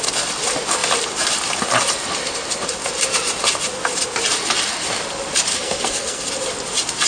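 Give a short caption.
Fingers crumbling and breaking up wet, hydrated coco coir in a thin plastic tray: soft rustling with scattered crackles and clicks from the tray. Birds call in the background.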